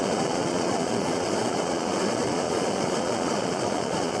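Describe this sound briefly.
Steady rush of flowing river water, an even noise that does not change.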